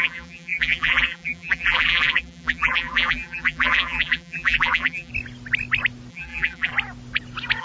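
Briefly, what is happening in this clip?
Quail calling over and over.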